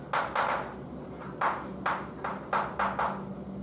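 Chalk writing on a blackboard: an irregular run of sharp taps and short scratchy strokes as the letters go down.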